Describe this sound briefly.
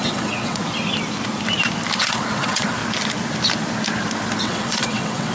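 Rubik's Cube being turned by hand: irregular sharp plastic clicks of the layers rotating, coming in quick clusters with pauses between, over a faint steady hum.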